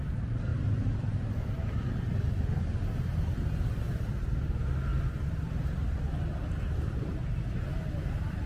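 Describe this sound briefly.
Street traffic on a seafront road: a steady low rumble of cars and motorbikes passing.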